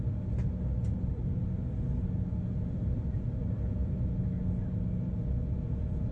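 Steady cabin noise inside an Embraer ERJ-175 jet airliner: the engines and airflow running with a deep rumble and a steady hum. Two short sharp knocks come about half a second in.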